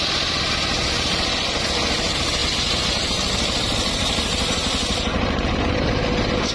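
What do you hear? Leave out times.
Home-built circular sawmill, a large circular blade driven by a stationary engine, running steadily while ripping through an old mahogany log. The sound is a continuous mix of engine noise and the blade cutting wood, and it shifts abruptly a few times.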